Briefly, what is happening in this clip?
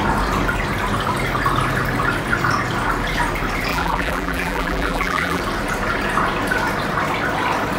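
Aquarium filter's return water trickling and splashing steadily onto the tank's water surface, a fine continuous patter with no change.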